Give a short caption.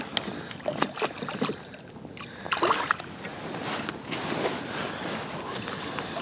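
Water splashing as a large hooked ray thrashes at the surface beside a kayak, with irregular knocks and clicks.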